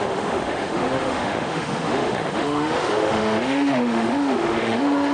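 Jet ski engine running at speed with rushing water and wind noise. About halfway through its pitch climbs, then swings up and down several times.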